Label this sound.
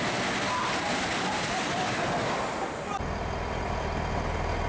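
train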